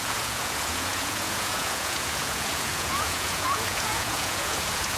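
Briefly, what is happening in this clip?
Fountain water splashing and falling into its stone basin: a steady, even rushing hiss.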